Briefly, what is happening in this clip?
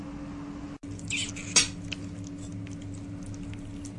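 A metal fork clinking and scraping against a plate as it pulls at a stuffed roast chicken: a handful of sharp clinks over a steady low hum.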